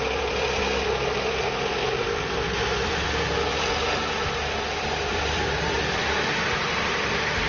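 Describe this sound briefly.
Large boat-yard forklift's engine running under load as it lifts a rigid inflatable boat clear of the water on its forks and drives off with it. The engine note shifts several times.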